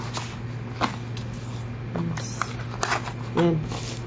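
Cardboard rubbing and scraping as a small cardboard box is pressed down into a tight gap inside a larger box, with a few light knocks and rustles.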